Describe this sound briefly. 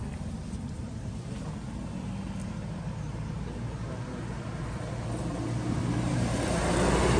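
A motor vehicle running close by.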